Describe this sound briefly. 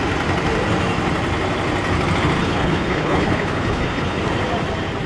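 Busy street ambience at a bus stand: steady traffic noise and background voices.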